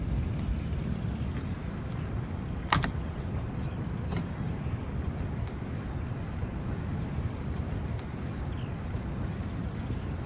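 A knife knocking on a wooden cutting board as raw beef liver is cut: one sharp knock about two and a half seconds in and a few fainter clicks later, over a steady low wind rumble.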